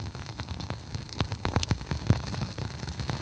Walking Holme Drips
Drips landing in the river ofrom a pipe stickjing out the wall